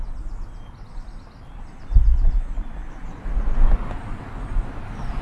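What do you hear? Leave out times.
Outdoor-sounding recording of a low rumble with faint high chirping.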